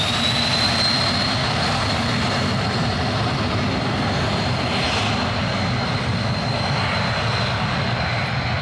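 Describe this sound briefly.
Embraer Phenom 100 light business jet's twin turbofans at takeoff power on the takeoff roll.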